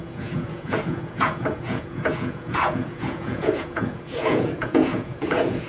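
Wooden spatula scraping and stirring gram flour roasting in ghee in a nonstick pan, about two rasping strokes a second. The flour is still dry and crumbly and not yet fully roasted.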